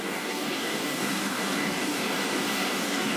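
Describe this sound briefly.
Freight wagons of a long mixed freight train rolling past close by: steady rumble and wheel-on-rail noise with a thin, steady high squeal running under it.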